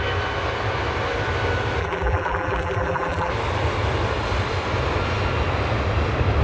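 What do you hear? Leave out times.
Jet airliner's turbofan engines spooling up to takeoff power.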